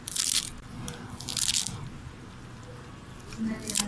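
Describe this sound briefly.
Crisp fried chicken crunching.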